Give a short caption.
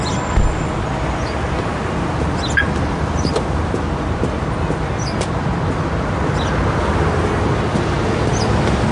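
City street ambience.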